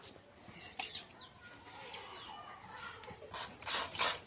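Toy water spray gun squirting water at a foam board in several short, loud spurts, starting about three and a half seconds in. Birds chirp faintly before the spurts.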